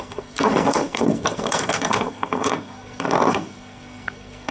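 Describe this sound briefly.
Programme selector dial of a Zanussi ZWF 1621 W washing machine being turned by hand toward the rinse setting.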